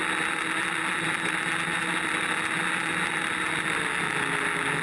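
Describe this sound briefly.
DJI Flame Wheel quadcopter's electric motors and propellers whirring steadily, heard from its onboard camera.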